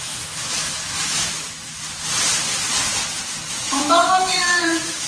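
Thin plastic shopping bag rustling and crinkling as it is handled. A brief voice sound comes about three and a half seconds in.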